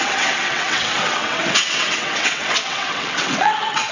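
Ice hockey play on a rink: sharp clacks of sticks and puck on the ice and boards, skates scraping, and spectators' voices. A long held shout comes in near the end.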